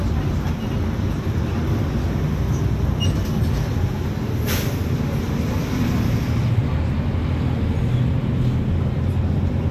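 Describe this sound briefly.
City bus running, heard from inside the passenger cabin: a steady low engine drone with road and traffic noise.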